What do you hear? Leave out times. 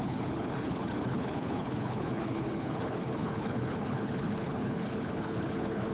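Heavy diesel engine running steadily with a constant hum.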